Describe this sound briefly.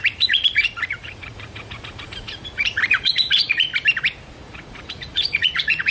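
Stripe-throated bulbul singing.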